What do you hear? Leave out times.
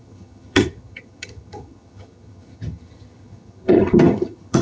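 Scattered light clicks and taps of hand tools and wire on a wall light switch's screw terminals as the wires are fitted.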